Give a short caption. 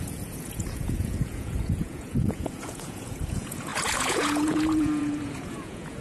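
Pond water splashing and sloshing in irregular bursts as a man wades waist-deep through lily pads, working a bamboo polo fish trap.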